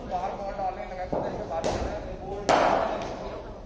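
Cricket ball and bat in an indoor net: a thud about a second in, then two sharp cracks, the last and loudest one echoing through the hall. Voices chatter in the background.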